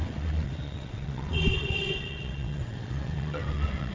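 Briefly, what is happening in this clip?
Steady low rumble of outdoor background.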